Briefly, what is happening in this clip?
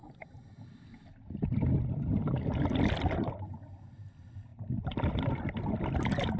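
Scuba diver breathing through a regulator, heard underwater.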